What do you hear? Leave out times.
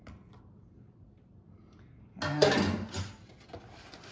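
A few faint clicks of a spoon against a plastic cup as salsa is scooped into a bowl of beaten eggs.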